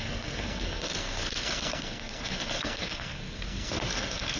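Brown packing paper rustling and crinkling in a cardboard box as hands dig through it, with scattered small clicks and one sharp knock near the end.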